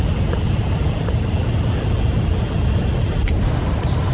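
Open-air hillside ambience: a steady low rumble with a few short, faint, high bird chirps and a single faint click about three and a half seconds in.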